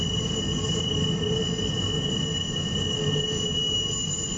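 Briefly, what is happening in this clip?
Railroad wheel flanges squealing steadily against the rail as a Norfolk Southern maintenance-of-way camp train rounds a tight curve, a high, sustained squeal over the low rumble of the rolling train.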